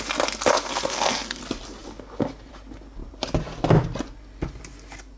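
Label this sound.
card wrapper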